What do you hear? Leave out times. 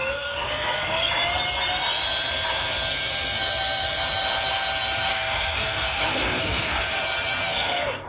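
Small electric motor of a homemade RC dump truck's tipping mechanism whining as it raises the bed, its pitch rising as it spins up.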